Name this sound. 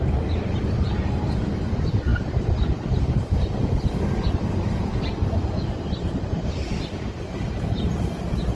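street traffic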